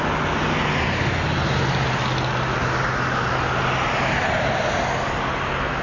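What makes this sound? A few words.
freight train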